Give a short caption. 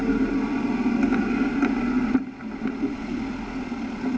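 Toyota Hilux 3.0 turbo-diesel engine and driveline labouring at low speed while the truck crawls over rough ground, heard from under the chassis.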